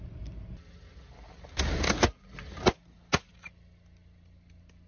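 A car tyre rolling over and crushing objects on asphalt: a loud crunching burst about two seconds in, then two sharp cracks about half a second apart, with the car's engine running low underneath.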